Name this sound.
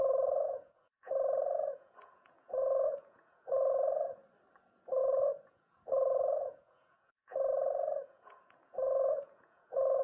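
dove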